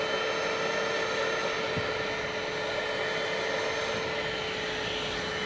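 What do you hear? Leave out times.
Portable vacuum cleaner running steadily with a high motor whine, its upholstery nozzle drawn over a fabric car seat.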